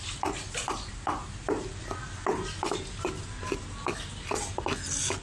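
Wooden pestle pounding a wet green paste in a stone mortar: a run of sharp, uneven knocks, about two to three a second.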